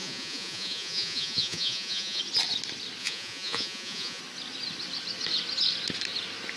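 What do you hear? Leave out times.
Many small birds chirping busily and without pause, a dense outdoor chorus of short, high notes, with a few sharp clicks here and there.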